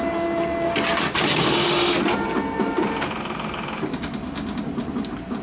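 Toshiba 4505AC copier's dual-scan document feeder scanning a sheet. A steady motor whine comes first. About a second in, a louder burst of mechanical feeding noise starts, then eases into a quieter run with light clicks.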